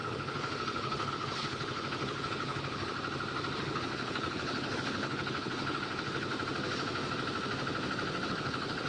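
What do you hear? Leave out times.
Engine of a drum concrete mixer with a skip-loader hoist running steadily, with a constant hum and a dense mechanical rattle.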